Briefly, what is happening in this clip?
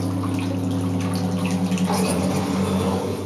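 Leafcasting machine running: a steady electric pump hum over rushing water as the pulp-laden water circulates and drains down through the mesh screen.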